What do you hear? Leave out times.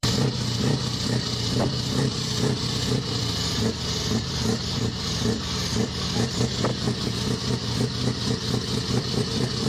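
Scania R620 truck's V8 diesel engine being revved hard and held at high revs, loud and steady throughout.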